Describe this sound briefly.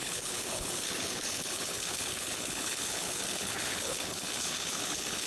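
Shielded metal arc (stick) welding: the arc of a flux-coated electrode crackles and sizzles steadily as a vertical bead is run up a steel plate.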